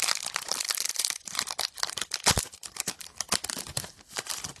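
A trading-card pack's wrapper being torn open and crinkled by hand: a dense run of crackling with sharp crinkles, loudest about halfway through.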